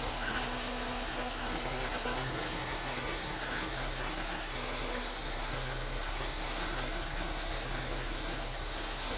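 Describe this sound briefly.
Steady rain on a car's roof and windscreen, heard from inside the cabin over the low hum of the idling engine.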